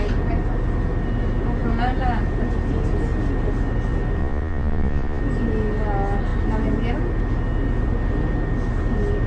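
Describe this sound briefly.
Cabin noise inside a 2002 New Flyer D40LF diesel city bus: a steady low drone from the running bus, with a thin steady high whine over it.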